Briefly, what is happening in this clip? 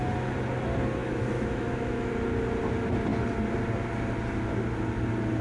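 Running sound of a 103 series electric train heard from aboard its motor car: a steady rumble with a whine that slowly falls in pitch as the train slows.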